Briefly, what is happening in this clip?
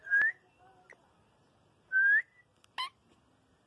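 A green parakeet whistling in short bursts.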